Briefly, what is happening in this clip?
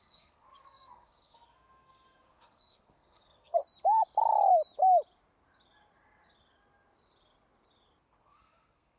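Spotted dove cooing.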